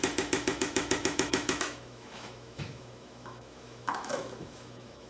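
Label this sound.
mixing bowl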